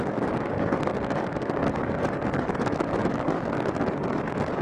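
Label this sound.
motorcycle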